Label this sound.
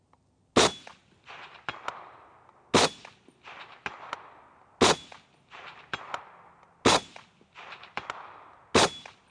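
rifle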